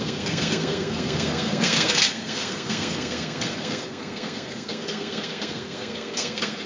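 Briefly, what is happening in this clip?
Container gantry crane machinery running.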